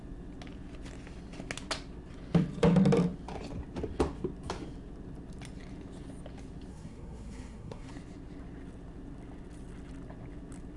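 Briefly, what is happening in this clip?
A plastic water pitcher with a straw lid being handled on a table, with water moving inside.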